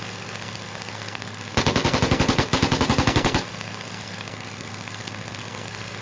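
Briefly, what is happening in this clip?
Propeller aircraft engine running steadily.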